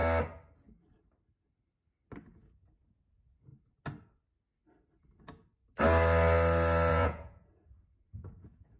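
Vacuum desoldering gun's built-in pump running in two bursts of about a second each, the first at the start and the second about six seconds in, as the trigger is pulled to suck molten solder off header-pin joints. A few faint clicks come between the bursts.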